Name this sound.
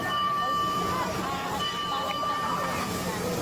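warning horn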